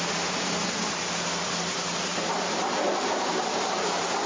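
Pressure-washer spray gun misting water over a car's engine bay and the underside of the hood: a steady hiss of spray, with a steady low hum underneath.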